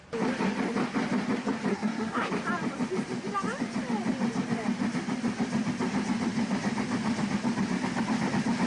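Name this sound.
steam locomotive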